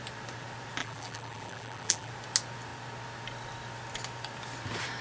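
A few scattered light clicks and taps of fingers handling small squares of foam tape and paper, peeling and pressing them on, the sharpest about two and two and a half seconds in, over a faint steady hum.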